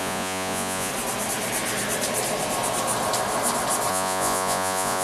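Rapid, even light clicking, about six clicks a second, starting about half a second in, over a steady low hum.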